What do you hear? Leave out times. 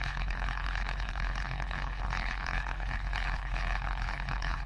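Racing kart engine idling steadily while the kart stands still, with no revving or change in pitch.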